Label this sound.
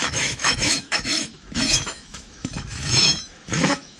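hoof rasp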